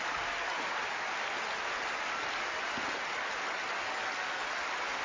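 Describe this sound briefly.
A very large audience applauding steadily, a dense, even wash of clapping from thousands of hands.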